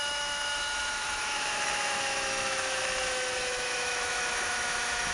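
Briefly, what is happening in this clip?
Nitro RC helicopter in flight: a T-Rex 600 with an O.S. 50 Hyper two-stroke glow engine and Hatori performance muffler, giving a steady high engine whine mixed with the rotor.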